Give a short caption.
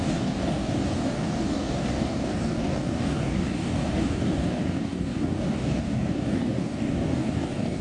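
Steady roar of ocean surf breaking on the beach.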